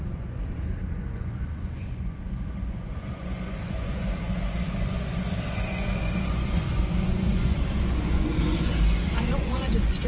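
Road traffic: a steady low rumble of vehicles, with a car passing close and growing louder through the second half.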